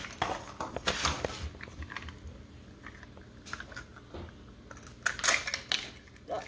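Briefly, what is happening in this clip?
Plastic wrapping on a Mini Brands capsule crinkling and rustling as it is picked and peeled open by hand, in irregular small crackles and rustles.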